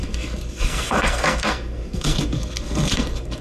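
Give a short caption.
Cardboard retail box of a Blue Yeti X microphone being opened and handled: irregular clicks, taps and scrapes of the flaps and panels.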